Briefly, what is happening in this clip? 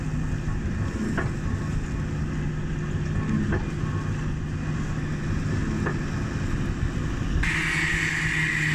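New Holland 4900 large square baler running in straw behind its tractor.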